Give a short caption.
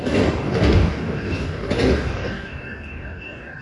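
Autorack freight cars roll past, their wheels clacking over the rail joints in pairs.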